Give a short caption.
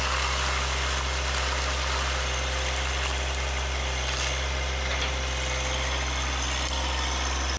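John Deere 1023E sub-compact tractor's three-cylinder diesel engine running steadily and loud.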